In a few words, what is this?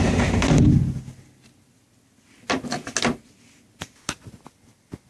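door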